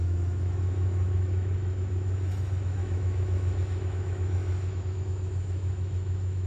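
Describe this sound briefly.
Kubota DC105X combine harvester running while it cuts rice, a steady low diesel drone.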